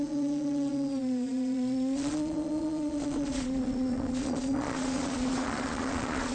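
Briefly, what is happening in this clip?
TBS Discovery quadcopter's brushless motors and propellers, heard from the onboard camera: a steady, loud whine that wavers in pitch with the throttle.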